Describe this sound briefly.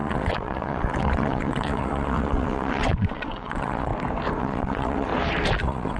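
Water spraying and splashing inside the stainless tub of a KitchenAid KDTM604 dishwasher during its wash cycle. It is a steady rush broken by sharp hits as the spray jets strike.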